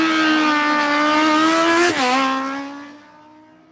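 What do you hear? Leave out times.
Motorcycle engine held at high revs.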